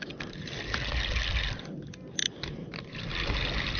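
Spinning reel being cranked: a soft rustling whir in two spells, with a few small clicks, over low wind rumble on the microphone.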